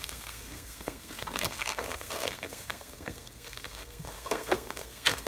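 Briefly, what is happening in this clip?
Straw bedding rustling and crunching as puppies scramble and play in it.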